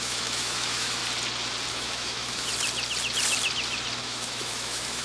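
Soft, steady hiss of outdoor nature ambience over a low hum. About two and a half seconds in, a quick run of about eight short, high, upward chirps.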